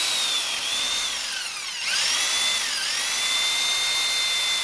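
Electric drill spinning a Ford 400 V8's oil pump through a socket and extension to prime the rebuilt engine with oil. Its whine dips in pitch around one and a half and two and a half seconds in, then holds steady as the drill drags down under the load of the pump building oil pressure.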